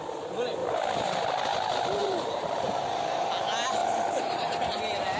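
A kite hummer droning steadily high in the air, its pitch wavering a little with the wind, with voices of people nearby.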